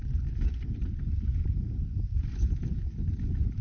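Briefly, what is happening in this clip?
Mountain bike rolling fast down a rocky dirt trail, with a heavy, steady rumble of wind buffeting the bike-mounted camera's microphone and scattered sharp clicks and rattles from the bike over stones.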